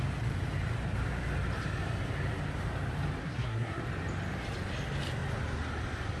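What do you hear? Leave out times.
A motor vehicle engine running steadily.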